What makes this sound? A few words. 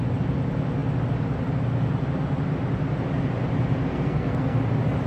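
diesel locomotive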